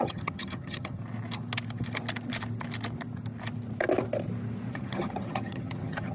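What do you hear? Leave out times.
Hard plastic clicks, taps and knocks of an engine-bay fuse box housing being handled and pushed into place.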